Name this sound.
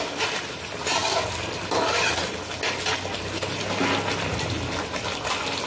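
stirring pan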